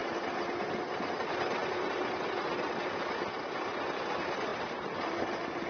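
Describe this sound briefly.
Razor Ground Force electric go-kart driving along a paved street: the motor's steady whine comes and goes over tyre rumble and wind noise.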